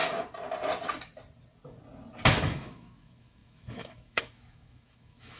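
Kitchen handling sounds: scraping and a rattle, then one loud sharp clatter about two seconds in, and two short knocks, as a plastic sugar canister and a measuring cup are fetched and opened.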